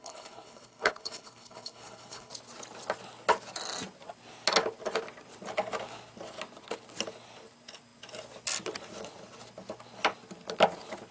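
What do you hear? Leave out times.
Metal pipe fittings being handled and screwed together by hand: a galvanized elbow and a brass ball valve clinking and scraping on taped threads. The sounds come in irregular clusters.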